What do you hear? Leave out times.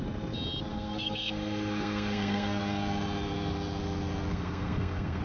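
Yamaha two-stroke moped engine running at riding speed alongside a car, its pitch slowly rising and falling as the throttle changes, heard through the car's open window.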